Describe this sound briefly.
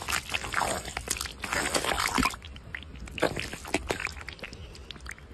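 Hands working in wet mud and muddy water, with scattered squelches and splashes.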